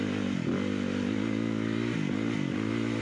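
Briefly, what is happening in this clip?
Dirt bike engine running close to the microphone, the revs rising and falling constantly as it is ridden along a rough trail.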